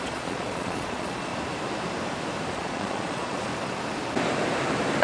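Steady rush of a mountain stream, with a few light clicks near the end.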